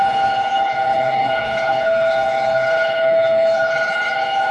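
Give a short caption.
Outdoor tsunami warning siren sounding a long, steady tone made of two close pitches, with no rise or fall, during a test of the warning system.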